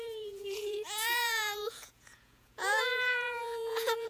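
Toddler's voice in two long, drawn-out high calls. The first is held steady for a couple of seconds, and the second starts late with an upward swoop and is held to the end.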